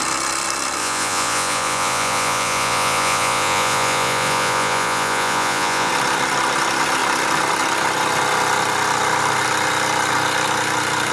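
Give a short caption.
Wilesco D14 model steam engine running with its added in-line regulator valve opened again.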